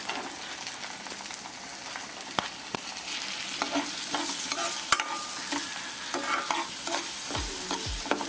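Chopped onion, garlic and ginger sizzling in hot butter in a nonstick kadai, stirred with a steel spoon that scrapes and taps against the pan. Near the end the stirring settles into a steady stroke about twice a second.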